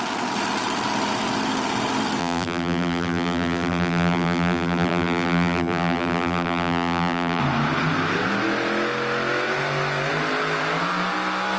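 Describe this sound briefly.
Super modified pulling tractors' multiple supercharged engines running at full throttle under the load of the pulling sled, their pitch rising and falling as the revs change.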